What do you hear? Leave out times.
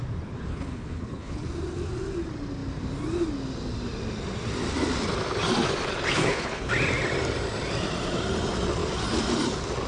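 An Arrma Granite 3S RC truck's electric motor whining, rising and falling in pitch as it speeds up and slows on hard sand.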